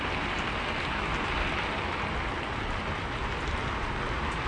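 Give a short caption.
Steady, soft rain falling, an even hiss that swells and eases gently, with faint scattered drop ticks.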